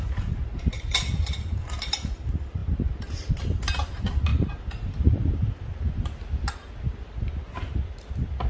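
Cleaver chopping crispy pork belly (moo krob) on a cutting board: irregular knocks of the blade with crisp crackly strokes from the skin, thickest from about a half to two seconds in and again around three and a half seconds in.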